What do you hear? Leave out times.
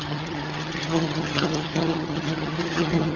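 Steady buzzing of a large swarm of giant honeybees (Apis dorsata) around their nest, a dense low hum with scattered clicks and rustles over it.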